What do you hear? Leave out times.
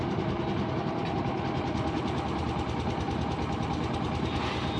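Concrete mixer machine's engine running steadily with the mixer drum turning, an even mechanical drone.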